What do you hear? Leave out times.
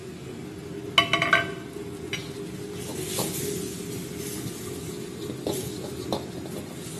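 Metal ladle stirring a bubbling milky butter-and-salted-egg-yolk sauce as it reduces in a steel wok, over a steady sizzle and low rumble.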